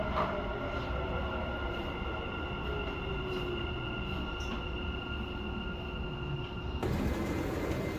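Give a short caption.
Dubai Metro train running between stations, heard from inside the car: rumble of wheels on the track under a steady electric motor whine.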